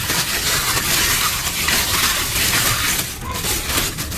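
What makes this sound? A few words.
plastic bag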